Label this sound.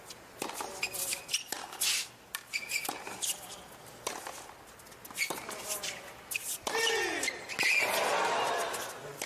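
tennis rally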